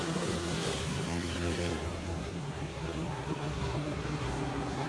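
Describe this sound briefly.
Four speedway bikes' single-cylinder methanol engines racing round the track, their pitch repeatedly rising and falling as the riders open up on the straights and back off into the bends.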